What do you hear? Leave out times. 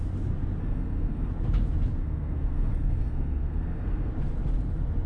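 Car driving on city streets: a steady low rumble of road and engine noise.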